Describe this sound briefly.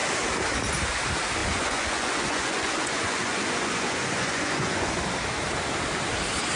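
Steady rushing of a mountain waterfall pouring down a rock face, with wind buffeting the microphone in low gusts.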